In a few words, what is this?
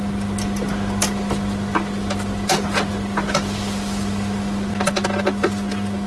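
hand tool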